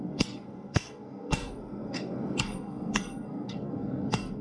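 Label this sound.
hammer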